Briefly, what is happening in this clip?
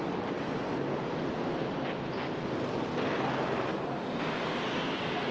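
Go-kart engines running on an indoor track, heard as a loud, steady wash of echoing noise with no clear pitch.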